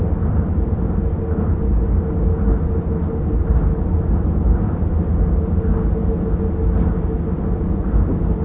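Interior running sound of a Hitachi-built Tokyo Monorail Series 1000 car, a rubber-tyred straddle-beam monorail with resistor control, travelling at steady speed. There is a continuous low rumble and a steady whine of unchanging pitch.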